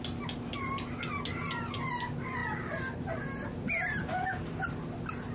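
English bulldog puppies whining and squealing at play: a quick string of short, high-pitched cries, many sliding down in pitch, with the loudest squeal about two-thirds of the way through.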